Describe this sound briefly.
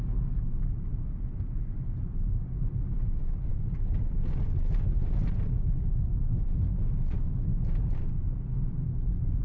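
Car cabin noise while driving: a loud, steady low rumble of road and wind noise, with a few faint clicks.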